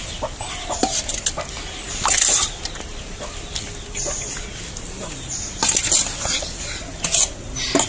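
Stainless steel ladle clinking and scraping against steel bowls and plates as fish curry is served onto rice: a handful of sharp clinks, the loudest about two seconds in.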